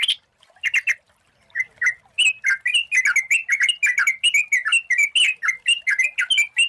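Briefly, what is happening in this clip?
Yellow-vented bulbul singing.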